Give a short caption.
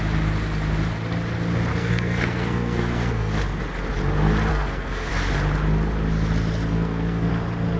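Motorboat engine running steadily under the rush of water along the hull.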